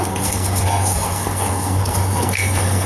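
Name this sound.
dog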